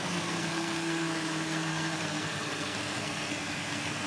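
Countertop blender running steadily on low speed 2, mixing thick muffin batter of eggs, oil, peaches, sugar and freshly added flour, with a steady motor hum under loud churning noise.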